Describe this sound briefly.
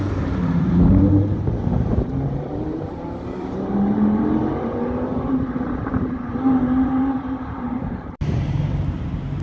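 Car engines revving and accelerating past one after another, their pitch rising and falling.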